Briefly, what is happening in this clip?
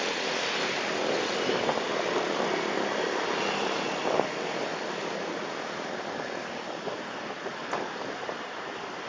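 Steady road and traffic noise picked up by a camera riding on the roof of a moving car, among cars and motorcycles.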